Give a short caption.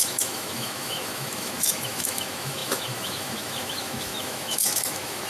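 Sharp metallic clicks and taps in a few small clusters as a desk fan's motor housing and its screws are handled while the housing bolts are being fitted. Faint bird chirps throughout.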